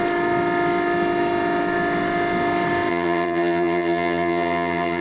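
Steady, high-pitched machine whine with several overtones, holding one pitch without change, from running equipment in a sausage-making kitchen.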